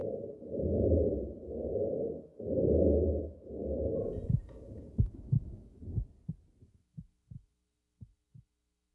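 Low, muffled rhythmic throbbing like a heartbeat, about one pulse a second, that breaks up about four and a half seconds in into single low thumps, sparser and fainter, dying out near the end.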